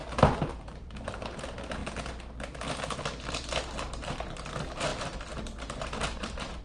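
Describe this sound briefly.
Plastic liner bag of a Frosted Flakes cereal box crinkling and rustling as it is handled.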